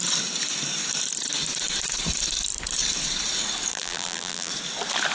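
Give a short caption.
Irregular water splashing and sloshing: a hooked smallmouth bass thrashing at the surface as it is reeled in.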